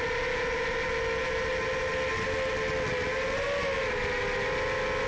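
Quadcopter's Racerstar BR2205 2600KV brushless motors spinning 5-inch three-blade propellers: a steady multi-tone whine whose pitch wavers slightly with throttle, dipping and rising a little around three to four seconds in.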